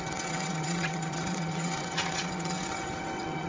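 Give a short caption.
A steady mechanical hum with several fixed tones, over which the chain of a chain hoist gives a few sharp metallic clinks as it is handled.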